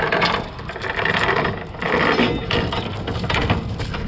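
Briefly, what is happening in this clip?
Steel anchor chain hauled in by hand over a boat's metal bow fitting, rattling and clinking in bursts with each pull.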